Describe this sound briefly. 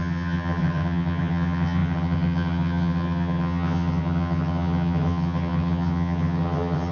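Interior running noise of a driverless Kelana Jaya Line LRT train moving along elevated track: a steady low rumble with a faint constant whine.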